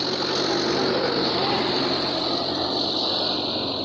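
Mahindra tractor's diesel engine running steadily up close.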